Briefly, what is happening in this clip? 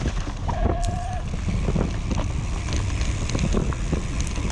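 Electric mountain bike riding a bumpy dirt trail: heavy wind rumble on the camera microphone and knocks and rattles from the bike over bumps, with the electric motor's whine wavering in pitch.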